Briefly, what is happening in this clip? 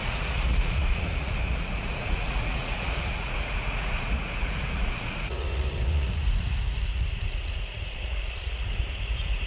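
Boeing 737-800 jet engines heard from beside the runway.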